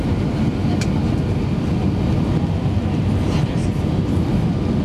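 Steady low rumble of an airliner cabin on final approach, engine and airflow noise heard at a window seat, with one faint click about a second in.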